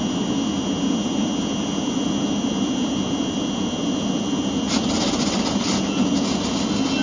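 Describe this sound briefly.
Thameslink Class 700 Desiro City electric train close by, its electrics giving a steady high-pitched whine over a low hum.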